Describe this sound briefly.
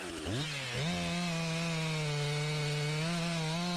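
Stihl MS 362 two-stroke chainsaw running at high revs, making a felling cut into the base of a standing dead tree. The engine note drops and climbs back a few times as the throttle is eased and opened again.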